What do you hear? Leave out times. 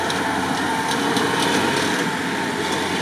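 UAZ off-road vehicle driving hard through a muddy course, its engine and drivetrain running steadily under load.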